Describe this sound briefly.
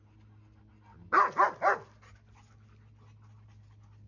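German Shepherd giving play barks at a young Boerboel.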